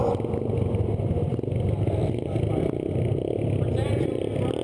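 Small youth dirt-bike engines revving and accelerating away at a race start, the nearest bike heard close up from a helmet-mounted camera.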